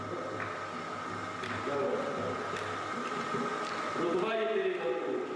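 Qawwali ensemble: a man's voice over a steady harmonium drone, with faint hand claps about once a second.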